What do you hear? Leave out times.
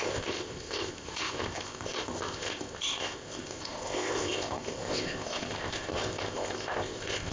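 Close-up eating sounds of two people eating rice with prawn sambal by hand: wet chewing and lip smacks, with fingers squishing and mixing the rice, heard as many scattered small wet clicks.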